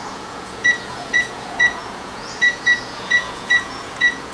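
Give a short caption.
Panasonic cordless phone handset keypad beeping as a number is dialed.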